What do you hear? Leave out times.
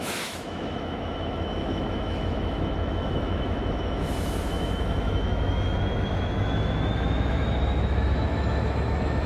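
Class 66 diesel-electric freight locomotive, with its EMD two-stroke V12, hauling a container train past at close range: a deep engine rumble.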